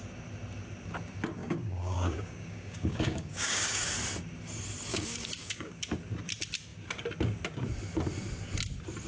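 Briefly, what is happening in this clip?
Small clicks and scrapes of pliers and a small knife working the pins of a plastic ECM wiring-harness connector, over a low steady hum.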